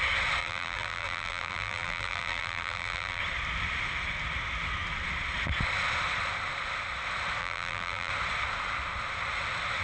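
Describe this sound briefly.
Steady hiss of water streaming past a kitesurf hydrofoil board (Liquid Force Elite 12 foil) under way, with a low rumble of wind on the microphone.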